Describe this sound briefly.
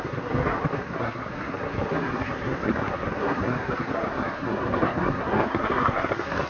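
Wind rushing and buffeting over the microphone of a camera riding on a moving vehicle, mixed with road noise, a dense unsteady rush that rises and falls.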